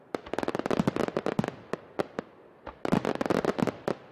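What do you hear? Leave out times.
Aerial fireworks bursting overhead in a steady run.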